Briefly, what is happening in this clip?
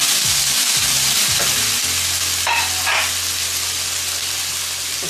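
Chopped tomato and sliced onions frying in hot oil in a non-stick pan, a steady sizzle.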